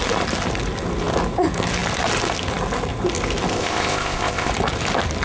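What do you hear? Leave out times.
Irregular light rustling and crunching of footsteps through roadside grass and gravel, with the crinkle of snack wrappers being picked up off the ground.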